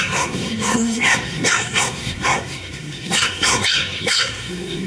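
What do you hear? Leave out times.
Beagle puppies giving short yips and small barks in a rapid string, with some lower drawn-out calls between them.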